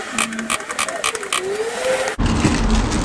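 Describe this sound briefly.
Footsteps and small clicks on a gravel driveway.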